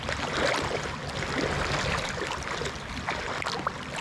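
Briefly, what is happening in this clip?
Small waves lapping and trickling around a camera sitting at the surface of shallow sea water, with many small splashes and ticks.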